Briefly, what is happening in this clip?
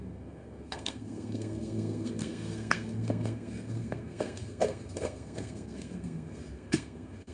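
Plastic mixing cups and a wooden stir stick clicking, tapping and scraping as epoxy resin and white tint are handled and mixed.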